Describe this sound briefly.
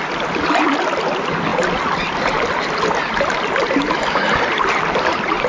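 River water running steadily, an even babble of flowing current.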